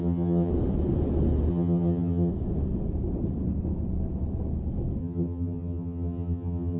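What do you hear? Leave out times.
An MTR SP1900 (IKK) electric multiple unit running at speed, heard from inside the passenger car: a steady rumble of wheels on rail and running gear.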